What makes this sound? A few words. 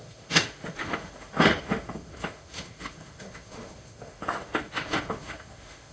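knocks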